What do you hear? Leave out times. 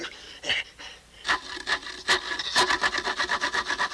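Handsaw sawing through a wooden branch. A few separate strokes come first.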